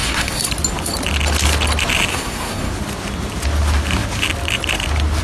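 Small metal padlocks and keys clinking and jangling together as a cloth-wrapped bundle of them is picked up and handled: scattered light clinks, thickest in the first half, over a few dull low rumbles.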